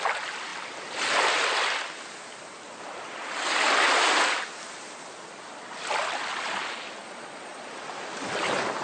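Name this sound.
ocean waves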